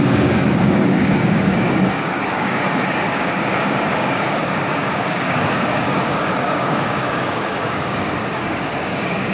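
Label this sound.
train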